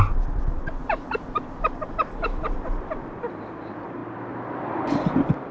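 A person's stifled laughter: a sudden snort of laughter, then a run of short, quick chuckles that fade out over about three seconds.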